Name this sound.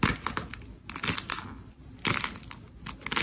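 slime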